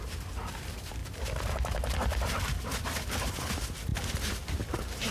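Steps crunching in fresh snow: an irregular run of sharp crunches that starts about one and a half seconds in, after a quieter opening.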